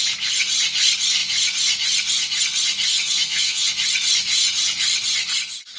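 Steel hair-clipper blade rubbed dry back and forth on a DuoSharp diamond sharpening plate, an even rasping of about four strokes a second: coarse grinding to flatten the blade face and cut a fresh edge. The rasping stops about five and a half seconds in.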